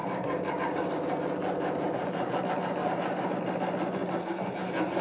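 Cello bowed into a dense, grinding drone of several held pitches with a rapid, even stutter running through it, in free improvisation.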